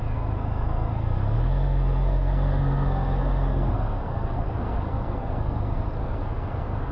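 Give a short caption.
Benelli TRK 502's parallel-twin engine running on the road, rising in pitch several times as it accelerates, with steady wind noise over it.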